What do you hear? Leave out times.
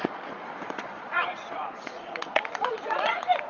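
Shouts and calls from players and spectators at a youth baseball game, in loud bursts.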